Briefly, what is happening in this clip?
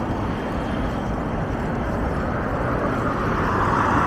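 Urban road traffic.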